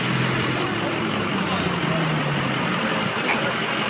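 Pickup truck engine running at low revs as it creeps forward, with a steady low hum that wavers slightly in pitch over a constant hiss of outdoor noise. A single sharp click right at the start.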